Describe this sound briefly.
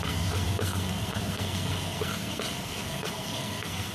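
Hands kneading and pressing sticky glutinous-rice-flour slime in a plastic plate, giving irregular small sticky clicks and pops, a few louder than the rest.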